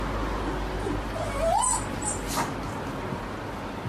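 A dog gives one short whine that rises in pitch, about one and a half seconds in, followed by a faint click.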